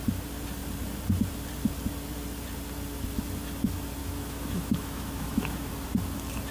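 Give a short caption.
Cat purring, a steady low throbbing hum, with irregular soft clicks and taps from a tabby cat licking a black cat's fur as it grooms it.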